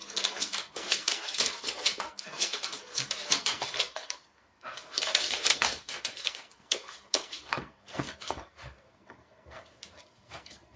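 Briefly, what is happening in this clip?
A corgi playing tug with a flat mop pushed across a wooden floor.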